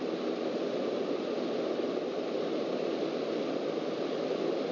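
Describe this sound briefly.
Steady drone of a single-engine Cessna's piston engine and propeller in flight, heard from inside the cockpit, mixed with airflow noise.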